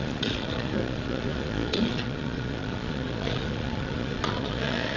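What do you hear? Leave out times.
Diced meat frying in deep, bubbling oil in a carbon-steel wok: a steady sizzle, with a metal ladle stirring and clinking against the wok now and then.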